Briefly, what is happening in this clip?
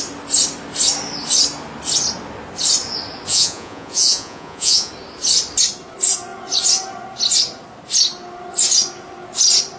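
House sparrows chirping.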